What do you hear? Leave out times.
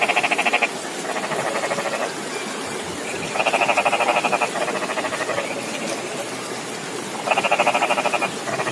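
Frogs calling from a flooded rice paddy.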